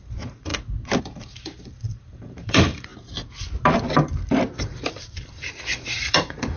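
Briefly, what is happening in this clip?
Brittle, heat-damaged plastic wiring-harness clips being pried and pulled off in a car's engine bay: scattered clicks, rustles and scrapes.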